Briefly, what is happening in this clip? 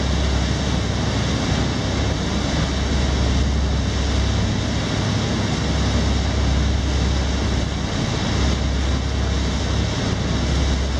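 Tour boat running under way: steady engine drone mixed with water rushing past the hull and wind buffeting the microphone.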